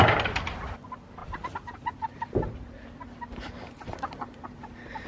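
Chickens clucking in short repeated notes, several a second. There is a brief loud noise just after the start.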